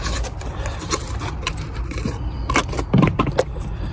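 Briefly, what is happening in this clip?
Detailing supplies handled in a plastic storage bin: small clicks, rattles and scrapes of bottles and tools against the plastic.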